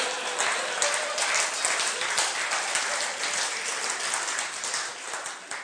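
Audience applauding, with some voices mixed in, dying away near the end.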